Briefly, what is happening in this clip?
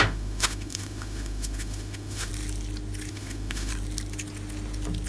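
Slime being pulled by the fingers out of the compartments of a plastic slime container: a run of sharp, sticky pops and crackles, over a steady low electrical hum.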